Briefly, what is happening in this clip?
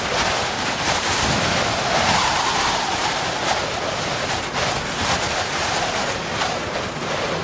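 Wind blowing across a field of green grass: a steady rushing that swells and eases a few times.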